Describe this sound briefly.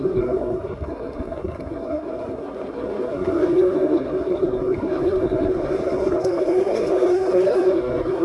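Heng Long King Tiger RC tank running, a steady pitched electric-mechanical hum from its motors and sound unit as it drives off.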